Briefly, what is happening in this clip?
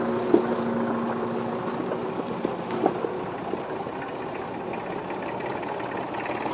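Small diesel farm tractor engine working under load on a muddy uphill track, with a steady knocking beat.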